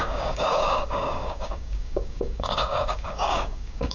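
A woman gasping and breathing heavily through an open mouth full of edible chalk, in two long breaths with a few short crunchy clicks of chewing between them. She is reacting in distress to the chalky taste.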